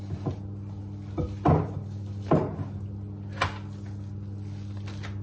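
Hands scooping a sticky oat and peanut butter mixture out of a glass bowl into a parchment-lined baking dish: a handful of knocks and thumps as the bowl and the dough are handled, the loudest about one and a half seconds in. A steady low hum runs underneath.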